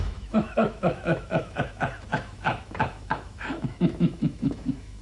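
A door shuts just after the start, then an older man laughs to himself in a long string of short chuckles, about four a second, that climb higher in pitch near the end.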